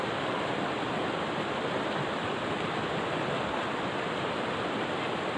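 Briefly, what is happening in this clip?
Rocky river rapids: fast white water rushing over boulders in a loud, steady roar.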